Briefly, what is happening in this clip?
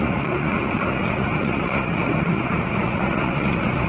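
Large commercial stand mixer running, its flat beater working a heavy batch of dough in a steel bowl: a steady motor and gear hum with frequent irregular sharp clicks and knocks.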